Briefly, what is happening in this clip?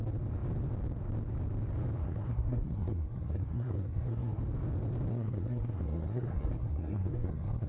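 Loud, steady low rumble of wind and surf on an outdoor camera microphone, with no distinct calls standing out.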